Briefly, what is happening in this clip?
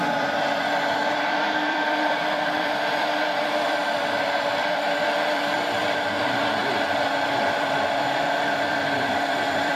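Hydraulic pump of an RC model excavator whining steadily as the machine digs, with several steady tones over a hiss.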